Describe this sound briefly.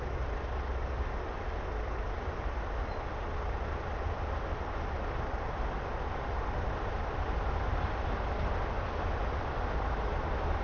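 BR Class 44 'Peak' diesel locomotive D8 Penyghent's Sulzer twin-bank 12-cylinder engine running steadily as the train approaches.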